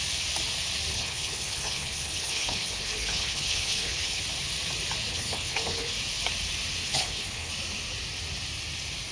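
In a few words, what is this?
frying food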